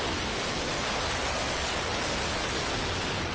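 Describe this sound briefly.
Loud rushing wind buffeting the microphone, mixed with the rumble of the Yukon Striker steel dive coaster's train at speed on its track. The roar is continuous.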